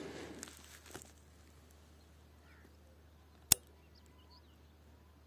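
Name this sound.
click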